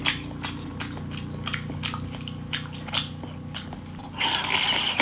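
Close-up biting and chewing of a whole sauced cuttlefish: irregular sharp mouth clicks and smacks, about three a second.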